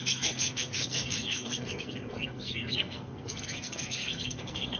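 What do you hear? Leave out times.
A flock of budgerigars chattering and chirping in a dense, continuous warble with short lulls, mixed with wing flutters as birds fly in and shift about.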